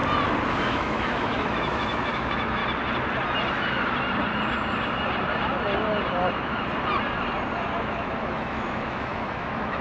Belfast City Hall
A starting point for locals and tourists, it points us in different directions to go. Whether that is for shopping, drinking, grabbing a quick snack, or finding local tours. Yet, the only thing that truly remains is the scheduled buses that pass in front of the City Hall, and the one lady who feeds a group of seagulls in front of the Burger King.